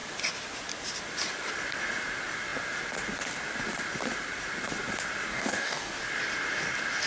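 Hamster gnawing at a round seed treat ball: small irregular crunches and clicks, sparse at first and coming faster and louder in the second half.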